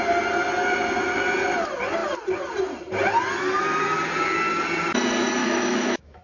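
Brandt stand mixer's motor whining as its wire whisk whips Chantilly cream in a steel bowl. The pitch dips and climbs back up about one and a half to two and a half seconds in, and the motor stops suddenly near the end.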